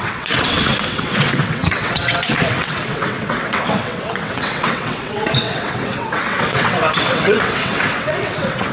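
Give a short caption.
Table tennis rallies: a plastic ball clicking off bats and the table in quick irregular runs, with the short high pings of balls from other tables, over a murmur of voices.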